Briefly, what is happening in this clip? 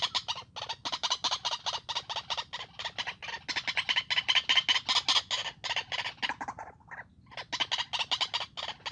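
White-breasted waterhens calling.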